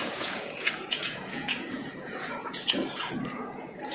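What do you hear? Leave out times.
Wet chewing and lip smacks of people eating saucy pork ribs, with many small sharp clicks.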